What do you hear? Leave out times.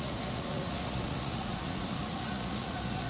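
Subway train running through the tunnel, heard from inside the car: a steady rumble with a faint high tone over it.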